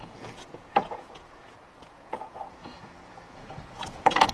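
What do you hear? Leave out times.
Hollow knocks and thumps of a canoe hull being carried on someone's shoulders, with footsteps in snow.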